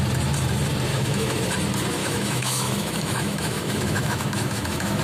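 Pen writing on paper: faint, continuous scratching of handwriting strokes with small ticks as the pen is lifted and set down.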